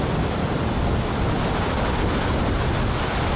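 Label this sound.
rushing water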